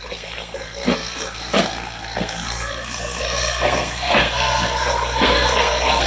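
Kubota farm tractor's diesel engine running steadily as it works the soil with a rear tilling implement, growing louder as it draws near, with scattered clicks and rattles over the engine hum.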